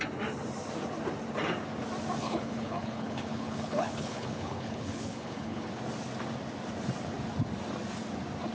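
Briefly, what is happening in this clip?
A steady mechanical hum with a low, even drone running under a wash of background noise, with a few faint short sounds on top.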